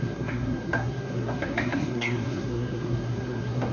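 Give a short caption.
Steady hum of commercial kitchen machinery, with scattered light clicks and knocks of a bowl and utensils being handled at a stockpot on the stove.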